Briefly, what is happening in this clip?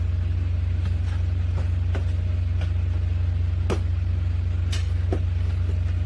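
Steady low hum with a few scattered light clicks and knocks.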